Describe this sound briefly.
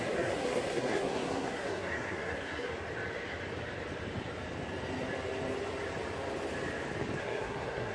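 Amtrak Superliner bilevel passenger cars rolling past on the rails: a steady rumble of wheels on track, with a faint high wheel squeal now and then.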